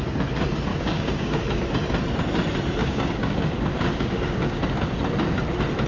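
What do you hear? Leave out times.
Kawasaki R188 subway train pulling out of an elevated station.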